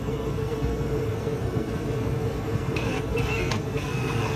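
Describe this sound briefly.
Steady low background hum.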